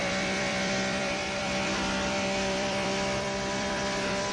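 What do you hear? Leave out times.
A car engine running hard at high, steady revs.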